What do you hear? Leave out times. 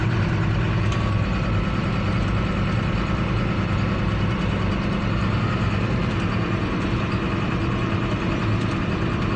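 John Deere 7530 tractor's six-cylinder diesel engine running steadily at a constant low hum, heard from inside the cab while the tractor drives slowly across the field.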